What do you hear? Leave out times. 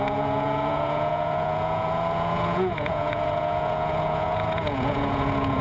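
Honda CBR929RR's inline-four engine pulling up through the gears.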